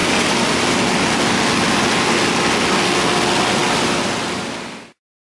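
Case IH 7088 combine with a 2600 chopping corn head harvesting corn: a steady rushing machinery noise with a faint hum under it, fading out about four and a half seconds in.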